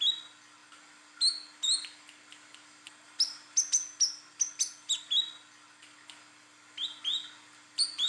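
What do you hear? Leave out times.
Female brown-throated sunbird (kolibri kelapa) calling.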